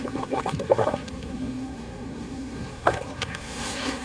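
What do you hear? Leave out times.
Water being scooped and poured from a hole in the lake ice to pre-fill a sediment piston corer.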